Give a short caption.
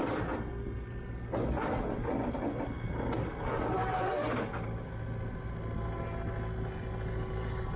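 Bobcat T300 compact track loader's diesel engine running as the loader drives up onto a steel equipment trailer.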